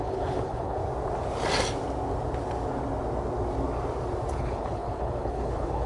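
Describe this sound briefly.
Steady low outdoor background rumble in the woods.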